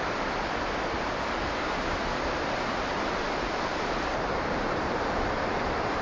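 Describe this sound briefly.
Small waves washing in over a sand and pebble beach.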